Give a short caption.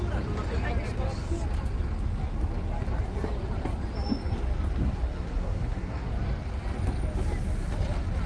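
Busy city street ambience: a steady low rumble of road traffic, buses included, under the chatter of a crowd of pedestrians.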